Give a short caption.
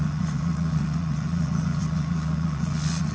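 An engine idling steadily, a constant low hum.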